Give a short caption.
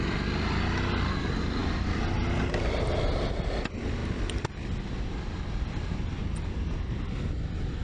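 Honda NC750X parallel-twin engine running at low speed through a turn.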